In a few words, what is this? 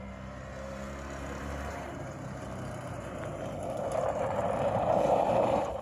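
golf cart engine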